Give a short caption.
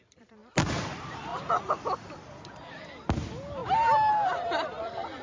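Explosive charges detonating in a lake.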